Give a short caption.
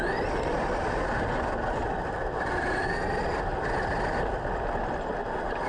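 Electric RC monster truck driving hard: the brushless motor and drivetrain whine rises in pitch with several bursts of throttle, over a steady rushing rumble from tyres and terrain.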